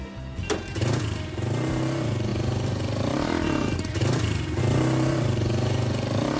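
Motorcycle engine of a Filipino tricycle (motorcycle with sidecar) running and revving as it drives off, its pitch rising and falling several times. A sharp click sounds just under a second in.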